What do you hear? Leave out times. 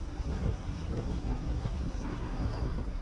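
Steady city road traffic noise heard from a moving bicycle: a continuous low rumble of vehicles, with no single event standing out.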